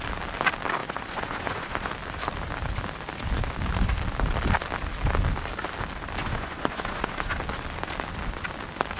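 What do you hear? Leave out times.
Steady rain falling on the path and vegetation.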